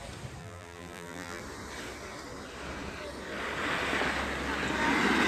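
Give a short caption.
Wind buffeting the phone's microphone and snow hissing and scraping under the rider sliding down a packed piste, swelling in three long surges and easing between them.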